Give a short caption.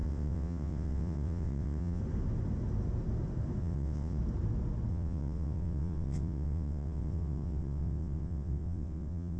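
1972 Chevrolet C20 pickup driving along a street, heard from inside the cab: a steady low engine rumble mixed with road noise.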